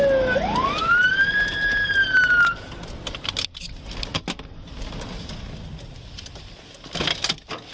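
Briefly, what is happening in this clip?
Police car siren wailing: one long falling tone.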